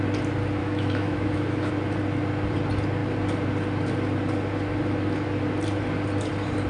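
Eating with the fingers: scattered faint clicks and soft squishes as fingers pick rice and food from a plastic plate and the mouth chews, over a steady low hum.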